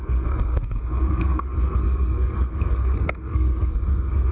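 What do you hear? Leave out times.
Steady, loud rush of wind and road noise on a handlebar-mounted camera's microphone while a bicycle rolls along a road.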